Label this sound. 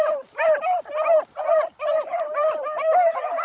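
dog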